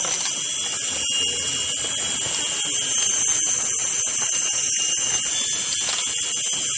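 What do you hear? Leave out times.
A loud, steady, high-pitched drone of rainforest insects.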